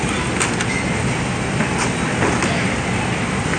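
Steady road and engine noise inside a car driving through rain on a wet road, with a few sharp ticks scattered through it.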